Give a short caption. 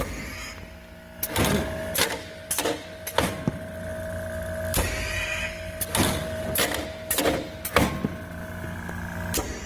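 Pneumatic t-shirt launcher robot working: many sharp clicks and clacks from its valves and moving mechanism, with several loud hisses of air.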